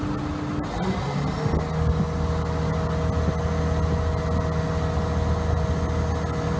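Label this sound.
diesel engine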